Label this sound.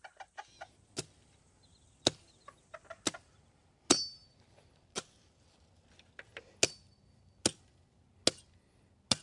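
chicken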